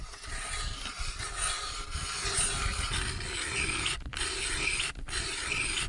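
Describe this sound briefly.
Hand ice auger being cranked through lake ice, its blades cutting with a steady grinding scrape.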